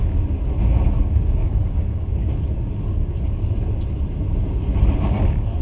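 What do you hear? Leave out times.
Passenger train running at speed: a steady low rumble of the carriage and its wheels on the rails.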